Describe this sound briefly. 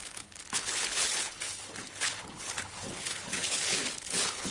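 Thin plastic carrier bag rustling and crinkling as takeout items are lifted out of it.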